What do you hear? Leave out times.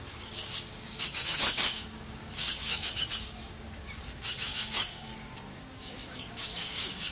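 Rainbow lorikeets screeching.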